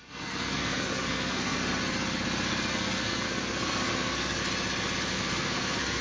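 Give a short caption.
Hydraulic pump driving an 8-ton ram that pushes a keyway broach through a steel part.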